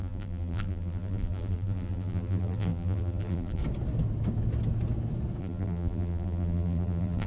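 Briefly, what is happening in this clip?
Interior cab noise of a 2006 Toyota Tundra pickup under way on a paved road.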